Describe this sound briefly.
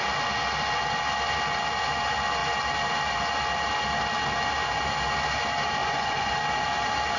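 Metal lathe running under power with its gears and leadscrew driving a thread-cutting pass on an M40x1.5 thread: a steady gear whine made of several tones.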